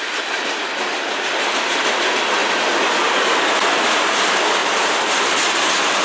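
Freight cars rolling past close by, boxcars and then tank cars: a loud, steady rumble and clatter of steel wheels on the rails, growing a little louder about two seconds in.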